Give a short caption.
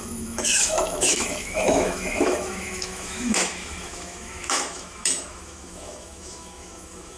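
A spoon stirring a thick vegetable-and-pea curry in a pan.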